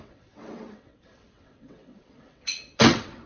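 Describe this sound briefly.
Stemmed cocktail glasses being polished with a cloth and set down on a bar counter one after another.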